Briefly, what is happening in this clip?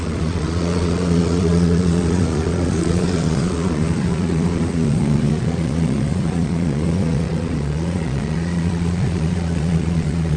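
Street traffic: a steady low engine rumble from passing motorcycles and auto-rickshaws.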